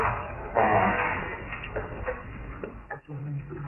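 Soft laughter, in bursts that die away over a few seconds.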